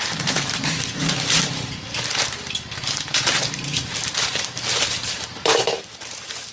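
Plastic courier pouch being cut open with a box cutter, crinkling and crackling in uneven rustles as it is handled and pulled apart, with one loud sharp sound near the end.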